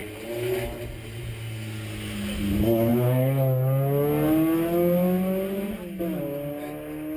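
Rally car's engine revving from inside the cabin: the pitch climbs steadily for a few seconds, drops about two-thirds of the way in, then climbs again. The car stays put throughout, so the revving is probably not moving it.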